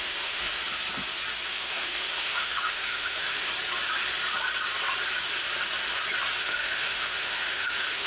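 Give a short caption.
Chicken wings frying in a pan of hot oil: a steady sizzling hiss.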